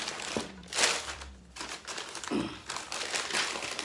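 Newspaper packing crinkling and rustling as it is handled inside a cardboard box, in several rustles, the loudest about a second in.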